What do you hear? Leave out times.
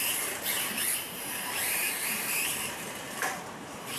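Micro 1/24-scale electric RC rally car driving on concrete: its small electric motor and gears whine, rising and falling in pitch as the throttle is worked, with tyre scrub. The sound breaks off briefly a few times.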